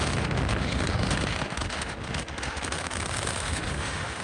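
Wind buffeting and crackling on a phone microphone while riding on a two-wheeler, with a steady low rumble of engine and road underneath.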